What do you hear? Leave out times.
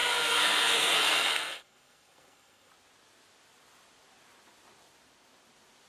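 Rotary paint polisher with a foam pad running against motorcycle fairing paint, buffing off the edge of a paint repair.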